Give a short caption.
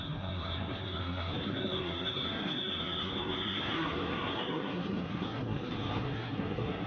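Jet engine of a Boeing MQ-25 Stingray unmanned aircraft running at high power during its takeoff, a steady rush with a high whine that drifts slightly lower.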